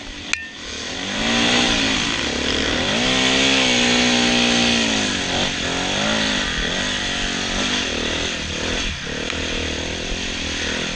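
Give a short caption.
Enduro motorcycle engine revving up and down again and again as it is ridden, its pitch rising and falling with the throttle.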